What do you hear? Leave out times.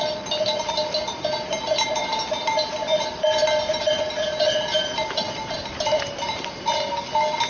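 Sheep bells clanking and ringing steadily.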